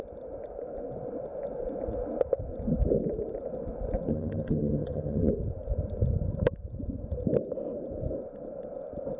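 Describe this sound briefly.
Muffled underwater sound of water moving around a submerged camera: steady churning and gurgling with a constant low hum.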